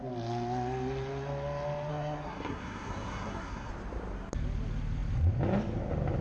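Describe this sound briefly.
A sports car accelerating hard.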